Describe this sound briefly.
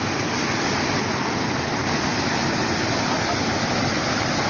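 Small waterfall: shallow stream water pouring over a rock ledge in a steady, unbroken rush.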